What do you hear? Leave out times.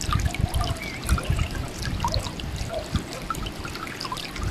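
Shallow stream trickling over stones and leaf litter, faint and steady with many small bubbling clicks.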